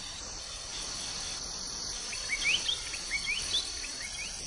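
Night insect chorus: crickets give a steady high trill. About halfway through comes a run of short rising chirps.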